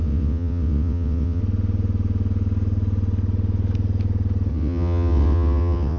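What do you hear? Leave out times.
Suzuki Djebel 250XC's single-cylinder four-stroke engine running at low road speed, its note going up and down with the throttle.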